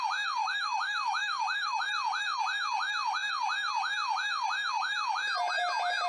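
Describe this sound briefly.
Weather alert radios sounding their alarms on receiving an alert.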